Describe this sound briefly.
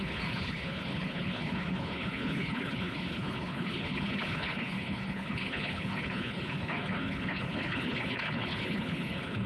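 Kobelco hydraulic excavator's diesel engine running steadily.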